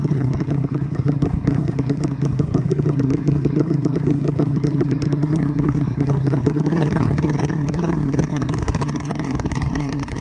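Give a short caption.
Bored-up 200cc Honda Supra four-stroke single running through an open racing exhaust, held at a fast idle and revved repeatedly in place during a tuning test.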